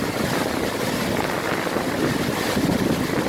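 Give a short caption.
Fast, heavy floodwater of a river in flood rushing around bridge piers, a steady rushing noise.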